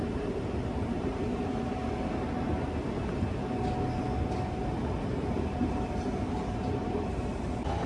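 Running noise of a Senboku Rapid Railway electric commuter train heard from inside the car: a steady rumble of wheels on rail as the express runs through a station at speed without stopping, with a faint steady tone that comes and goes.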